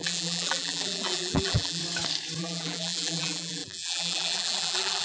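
Tempering spices, garlic and green chillies sizzling in hot oil in a steel pot as turmeric is stirred in, with a few sharp knocks of the spoon in the first two seconds. The sizzle grows louder about four seconds in.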